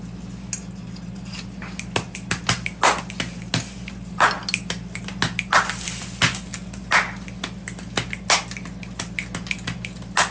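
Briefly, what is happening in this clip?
Sharp, irregular clicks and ticks of a steel brake cable and small metal parts being handled and fitted at a bicycle's cable-operated disc brake caliper, with a steady low hum underneath.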